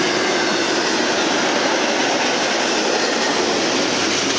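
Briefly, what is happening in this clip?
Double-stack intermodal freight cars rolling past at speed: a steady loud rumble and rattle of steel wheels on rail.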